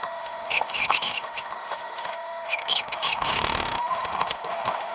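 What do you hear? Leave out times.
Metal clicks and clinks of wrenches working the alternator's mounting bolts.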